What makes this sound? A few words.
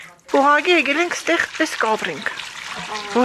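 woman speaking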